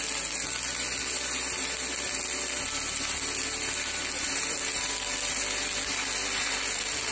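Stick (shielded metal arc) welding along a square butt joint between two metal plates: the electrode's arc crackles and sizzles steadily, with a low hum underneath.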